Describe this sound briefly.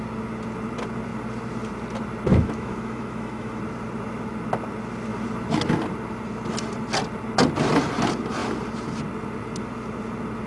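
Refrigerator running with a steady hum, broken by several knocks and rattles from things on its shelves being handled.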